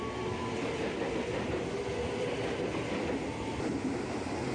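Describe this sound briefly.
KRL electric commuter train running along the platform, a loud, steady noise of wheels on the rails with a few faint high tones over it.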